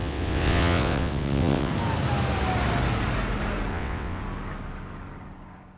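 Biplane engine and propeller running in flight, with wind rushing past, steady and then fading out over the last two seconds.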